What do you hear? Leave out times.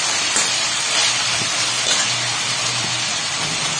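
Chopped onion, peanuts and green chillies sizzling steadily in hot oil in a steel kadhai, with a few light clicks and scrapes of a perforated metal spoon stirring. The onion is frying down to the translucent stage.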